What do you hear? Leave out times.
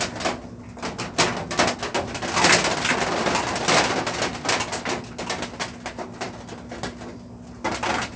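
Birds moving about: scattered clicks and scratches.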